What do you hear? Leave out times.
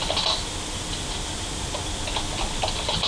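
Computer keyboard being typed on, keystrokes coming in short bursts with pauses between them, over a steady low hum.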